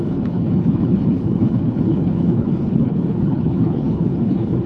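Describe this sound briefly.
Steady rumble inside the cabin of an Airbus A330 in flight: jet engine and airflow noise, even and unchanging.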